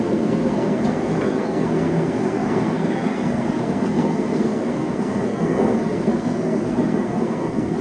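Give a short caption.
Otis Autotronic traction elevator car travelling down the shaft: a steady rumble of the car in motion, even and unbroken throughout.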